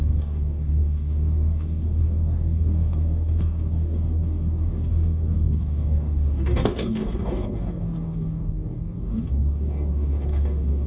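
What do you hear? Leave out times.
Car driving on a sandy dirt track, heard from inside the cabin: a steady low rumble of engine and road.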